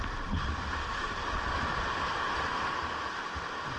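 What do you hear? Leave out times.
Rushing whitewater of a river rapid, a steady noisy wash, with low rumbling buffets of wind on the microphone underneath.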